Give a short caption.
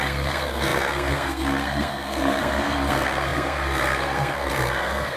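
Align T-Rex 700E electric RC helicopter in flight: rotor blades beating with a steady high whine from the electric motor and drive gears.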